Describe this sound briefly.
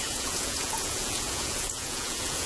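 Steady summer rain, an even hiss, with a small bird chirping in short bursts a few times.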